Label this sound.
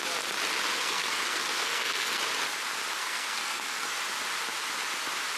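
rain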